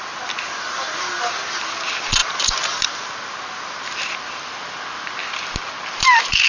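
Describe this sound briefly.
Copic alcohol-marker nibs scratching and rubbing on bristol board in coloring strokes, with scattered sharp clicks of markers being handled.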